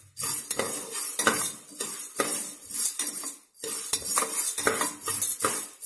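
A metal spoon scraping and stirring dry whole mung beans around the bottom of a pressure cooker, the beans rattling against the metal in quick repeated strokes. The beans are being dry-roasted until brown.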